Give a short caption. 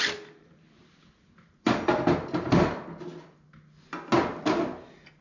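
Cordless power driver with a 1/2-inch socket running in repeated short bursts as it spins the head bolts out of a Briggs & Stratton 8 hp engine's cylinder head.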